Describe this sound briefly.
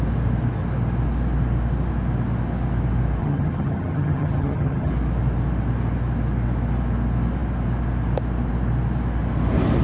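Steady low hum inside a stopped N700-series Shinkansen car.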